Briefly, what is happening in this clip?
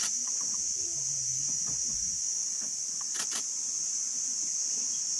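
A steady, high-pitched insect drone, unbroken throughout, with a couple of faint clicks.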